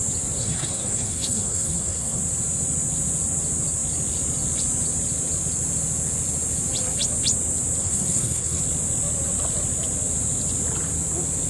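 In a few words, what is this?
insects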